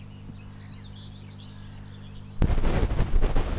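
Birds chirping faintly, then from nearly two and a half seconds in, loud wind buffeting the microphone with gusty low thumps.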